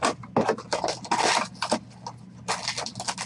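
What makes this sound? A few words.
card pack wrapper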